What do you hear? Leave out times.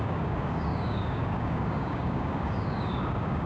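Mallard ducklings peeping.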